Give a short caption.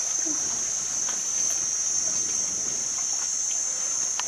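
Insects droning in one steady, high-pitched, continuous tone.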